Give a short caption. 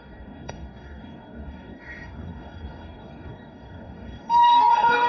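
Crows cawing faintly in the distance.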